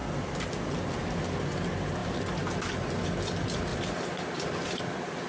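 Chewing with sharp mouth clicks and smacks, a handful of separate ticks, over a steady low hum that drops away about four seconds in.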